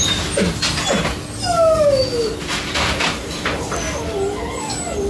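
Husky puppy whimpering, a few short whines that slide down in pitch, the clearest about one and a half seconds in. A sharp click a little before three seconds in is the loudest moment.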